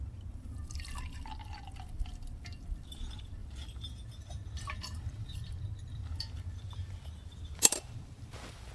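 Hot coffee being poured from a canister camp stove's cooking cup into a mug, with liquid splashing, trickling and dripping. A single sharp knock comes near the end.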